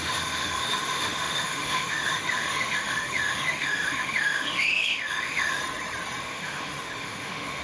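Metal lathe turning a steel shaft end in a four-jaw chuck: a steady machine whine, with the cutting tool squealing against the steel in short chirps, loudest about four and a half seconds in. The squealing dies away over the last few seconds.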